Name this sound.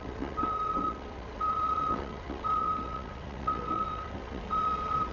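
backup alarm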